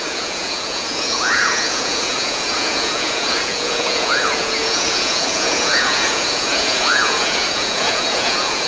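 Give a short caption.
Amazon rainforest ambience.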